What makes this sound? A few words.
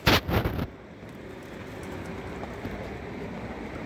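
cast net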